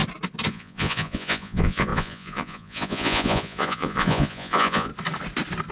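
Hand ratchet wrench clicking and metal tools and fasteners knocking while loosening steel flange nuts and bolts on a mower's sulky platform, in short irregular clicks several times a second.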